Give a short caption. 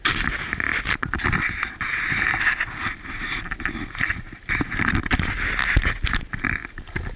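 Snowboard sliding and scraping through snow, with many knocks and thumps on the camera.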